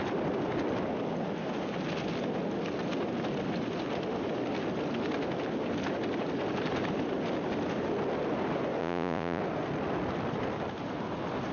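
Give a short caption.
Steady rushing wind of skydiving freefall blasting over the camera's microphone.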